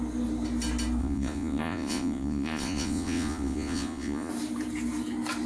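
Several light clicks and knocks of small objects being handled on a wooden desk, over a steady low hum.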